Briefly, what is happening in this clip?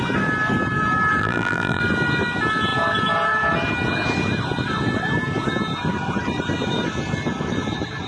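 Fire engine siren.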